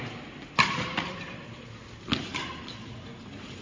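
Badminton rally: rackets striking a shuttlecock, three sharp hits, one at the start, one about a second in and one past halfway. Each hit is followed by a fainter knock a moment later.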